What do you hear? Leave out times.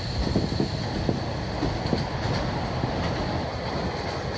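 Interior sound of a KiHa 48 diesel railcar running: a steady engine drone and rolling wheel noise with occasional clacks over rail joints.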